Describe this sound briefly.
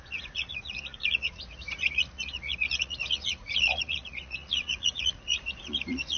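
Chicks peeping in a constant, high-pitched stream, with a hen's short clucks now and then.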